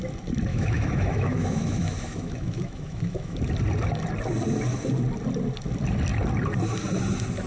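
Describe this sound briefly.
Scuba diver breathing through a regulator underwater. Each breath is a short hiss on the inhale.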